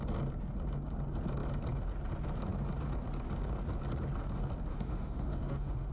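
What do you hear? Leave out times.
Off-road race buggy's engine running steadily under load at speed on a rough dirt course, with short knocks from the bumps and wind noise on the microphone.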